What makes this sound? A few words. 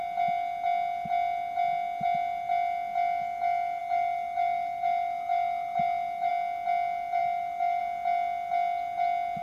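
crossing bell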